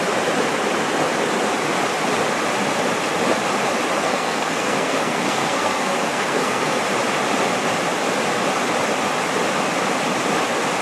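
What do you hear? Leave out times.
Whitewater rapids pouring through the openings under a low concrete bridge: a steady, unbroken rush of water.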